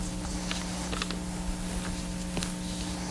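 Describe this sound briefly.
Oil pastel being worked on paper: scratchy, irregular strokes and rubbing across the sheet, over a steady low hum.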